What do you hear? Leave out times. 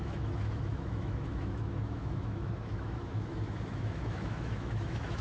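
Steady low drone of a boat engine running.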